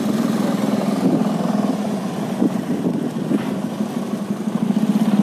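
An engine running steadily with a low pulsing hum that dips slightly mid-way and grows louder near the end.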